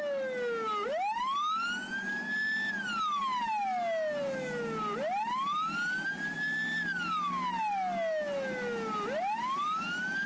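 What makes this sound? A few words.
siren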